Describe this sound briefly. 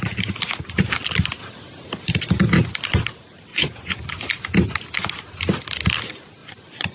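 Hand awl and needle working through the edge of a thick leather sheath during hand-stitching.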